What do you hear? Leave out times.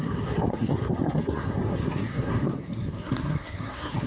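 Strong wind buffeting the microphone in uneven gusts.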